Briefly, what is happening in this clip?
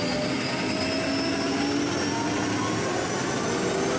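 M1A2 SEP Abrams tank's AGT1500 gas turbine spooling up.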